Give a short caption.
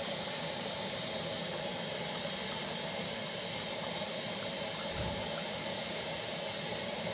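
Pot of jollof rice boiling on the stove: a steady bubbling hiss.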